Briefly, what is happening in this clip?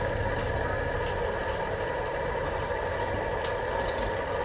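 Steady mechanical hum, several constant tones over a noisy background.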